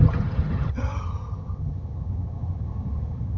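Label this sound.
truck tyre noise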